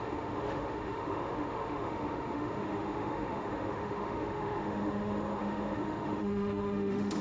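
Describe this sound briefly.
Iram 12 four-head paper drilling machine running with a steady electric hum.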